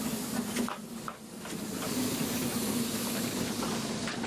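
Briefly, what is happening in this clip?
C2 class 0-8-0 narrow-gauge steam locomotive rolling slowly past at close range, steam hissing from around its cylinders, with a few sharp knocks.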